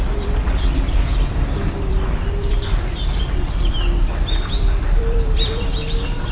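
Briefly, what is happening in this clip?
A young boy humming a tune, a thin wavering line of notes.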